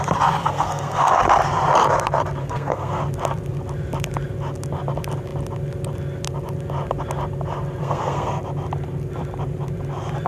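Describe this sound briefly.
A person breathing hard, with scraping and light clicks, while moving over a suspended ceiling's metal grid and tiles, over a steady low hum.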